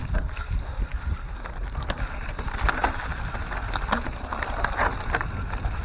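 Mountain bike riding over a rocky singletrack: wind buffeting the camera microphone as a constant low rumble, with tyres crunching over stones and scattered sharp clicks and knocks from the bike rattling.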